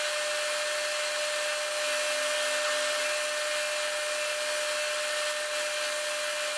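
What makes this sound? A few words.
power tool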